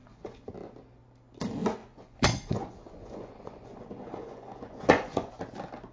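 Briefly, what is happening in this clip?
Plastic shrink-wrap crinkling and cardboard box flaps being handled as a box is unwrapped and opened, with irregular rustling and a few sharp knocks, over a steady low hum.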